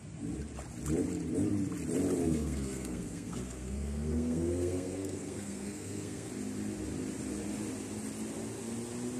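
Car engine revving up and down, then running on with a slowly wavering pitch, as a car makes its way through flood water on the street.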